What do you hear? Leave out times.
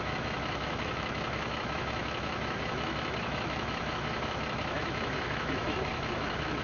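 Parked Mercedes pigeon-transport truck idling, a steady unchanging engine run.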